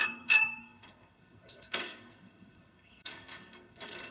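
Wire grill net clinking against the steel top of a wood stove: a few sharp metallic clicks with a brief ring in the first half second, and one more click about two seconds in. Near the end comes a looser clatter as a heavy porous stone plate is set down on the grill.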